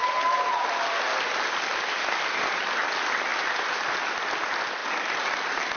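Audience applauding steadily, with one brief high whoop over it near the start.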